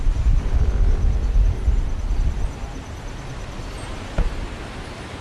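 Wind gusting through trees, leaves and branches rustling, with a low rumble that is strong at first and eases off about two and a half seconds in. A faint click sounds about four seconds in.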